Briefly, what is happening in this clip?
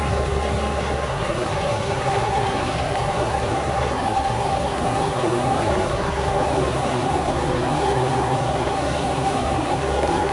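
Cab noise of a semi truck cruising on the highway: a steady diesel engine drone under road and wind noise, with a steady tone running over it.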